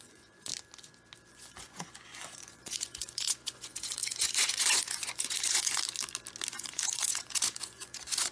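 Foil wrapper of a baseball-card pack being torn open and crinkled by hand: a dense crackle with sharp ticks from about three seconds in until near the end, after a few light clicks.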